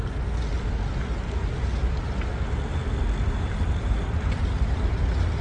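Steady low rumble of wind on the microphone and bicycle tyres rolling on asphalt while riding along at an even pace.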